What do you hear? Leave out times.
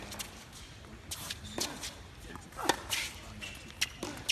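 Tennis balls struck by rackets and bouncing on a hard court during a rally.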